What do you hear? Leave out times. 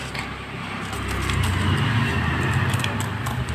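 Paper rustling and crinkling with a few small clicks as a sheet of origami paper is creased and folded by hand.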